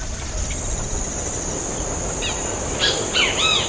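Countryside ambience: birds chirping, with several short curved calls in the last second and a half, over a steady high-pitched insect drone.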